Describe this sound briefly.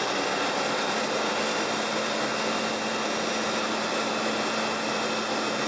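Steady cockpit noise of an airplane in descent on approach: an even rush of engine and airflow noise with a constant low drone and faint high whines.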